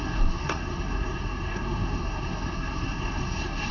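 A 2016 Toyota Camry's engine idling steadily, with a short thump and a sharp click within the first second.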